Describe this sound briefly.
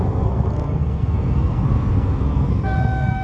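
Motorcycle and car engines running in a steady low rumble as a group of motorcycles rides slowly past.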